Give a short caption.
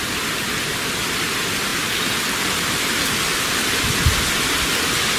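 Steady, even hiss with a few soft low thumps.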